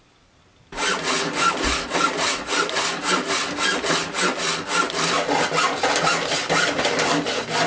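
Hacksaw cutting through a thin copper sheet, a fast even run of back-and-forth scraping strokes, about four to five a second, starting about half a second in and stopping near the end.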